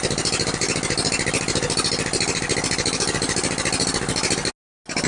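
A small engine running steadily with a rapid, even thumping. The sound cuts out briefly about four and a half seconds in.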